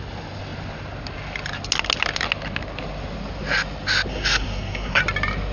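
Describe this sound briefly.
Small metal parts of a dismantled electric winch clinking and scraping together as they are handled.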